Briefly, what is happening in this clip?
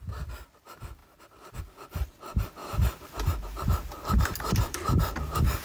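Heavy panting close to a phone microphone, mixed with irregular rustling, scraping and knocks as the phone is handled.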